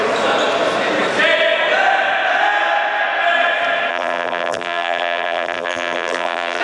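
A futsal ball being kicked and bouncing on a sports-hall floor, under the shouts and calls of players and spectators ringing through the large hall.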